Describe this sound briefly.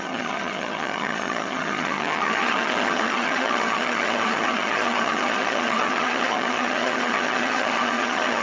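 Electric stand mixer's motor running steadily as its flat beater churns stiff cookie dough in a stainless steel bowl.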